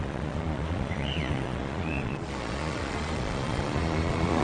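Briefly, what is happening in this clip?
Suzuki car driving along a road: steady engine and tyre noise.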